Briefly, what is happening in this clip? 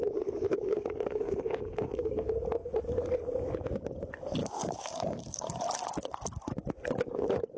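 River water heard through a submerged camera: a muffled, steady rush with a constant low drone, broken by many sharp clicks and knocks of sand and gravel being stirred as a hand fans and digs into the riverbed.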